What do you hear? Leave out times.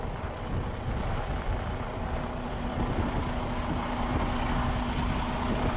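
Blizzard wind buffeting the microphone as a loud, steady rumble and rush.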